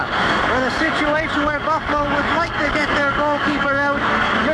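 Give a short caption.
Hockey arena crowd cheering steadily after a home-team goal, with many pitched calls that rise and fall through the din. The sound is heard as old TV broadcast audio.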